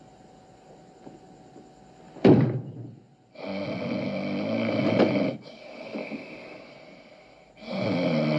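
A sharp thump about two seconds in, then a man snoring: two long, loud snores, about four seconds apart.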